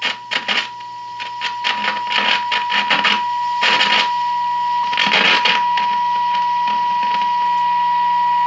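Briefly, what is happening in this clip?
A 1948 Westinghouse H-204A tube radio's speaker reproducing a signal generator's steady test tone over a low hum, with bursts of crackling static while its A5 alignment trimmer is turned. The tone starts faint and grows much louder as the trimmer is brought to peak, which marks the best-signal point of the AM alignment.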